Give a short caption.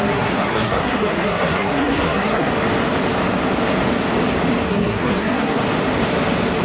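Freight train of intermodal container flat wagons, some loaded with tank containers and many running empty, rolling past: a steady, continuous rumble of wheels on rail.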